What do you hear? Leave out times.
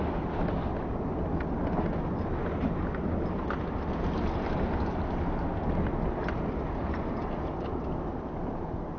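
Car driving slowly on a snow-covered road, heard from inside the cabin: a steady low rumble of engine and tyres with scattered light clicks and crunches.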